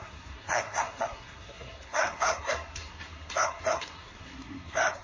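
White cockatoo barking like a dog: short sharp barks in quick runs of two or three, repeated about every second and a half.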